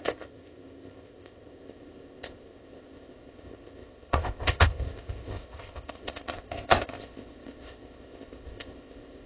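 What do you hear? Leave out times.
Irregular small clicks, taps and now and then a louder knock of a screwdriver and fingers undoing the screws in the plastic bottom case of a Dell Inspiron 3793 laptop.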